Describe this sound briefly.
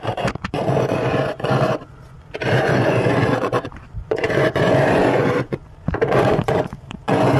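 Big spoon scraping thick, flaky frost build-up off a freezer wall.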